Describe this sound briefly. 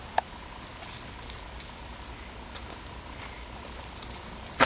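Scattered sharp clicks and knocks over steady background noise.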